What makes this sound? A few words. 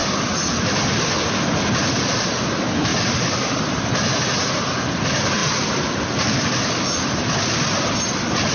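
train wheels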